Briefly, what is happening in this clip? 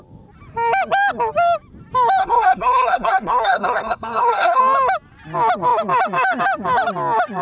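Geese honking in quick repeated calls.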